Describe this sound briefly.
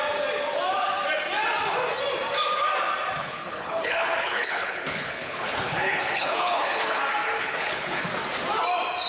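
Indoor volleyball rally in a large gym: a steady hubbub of spectators' and players' voices with players calling out, broken by sharp smacks of the ball being hit.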